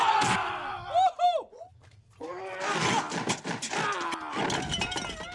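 Two men yelling and shouting as they scuffle, in loud, swooping cries. The noise breaks off briefly about one and a half seconds in, then the yelling starts again.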